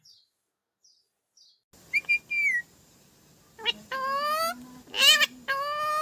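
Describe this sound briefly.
Indian ringneck parakeet calling.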